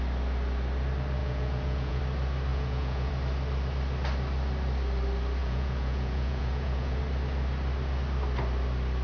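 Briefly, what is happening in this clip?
Diesel engine of a New Holland skid steer loader running steadily as it carries a load of slab wood, with a few faint knocks.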